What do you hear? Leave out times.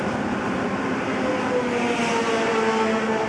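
Racing car engines running on the circuit in a steady background drone.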